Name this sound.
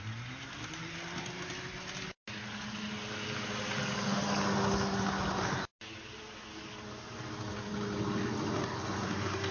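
model train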